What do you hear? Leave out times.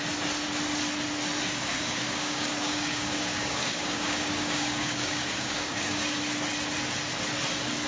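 Wooden round-rod sanding machine and double-end cutting machine running steadily: a constant motor hum under a loud, even hiss of machining.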